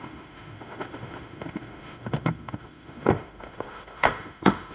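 Plastic interior trim around a car's door opening being handled and pressed into place by hand: faint rustling and light taps, then three sharp plastic clicks in the second half, the last two close together.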